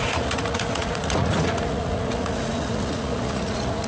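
Garbage truck running with a steady engine hum. A quick run of sharp cracks and snaps comes in the first second and a half.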